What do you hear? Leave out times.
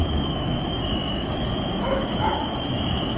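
Outdoor evening ambience: a low rumble of wind on the microphone and a steady high insect trill.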